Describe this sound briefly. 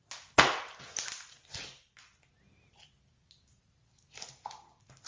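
Hands kneading, pressing and poking clear glitter slime mixed with floam beads: irregular wet pops and crackles in clusters, with short pauses between.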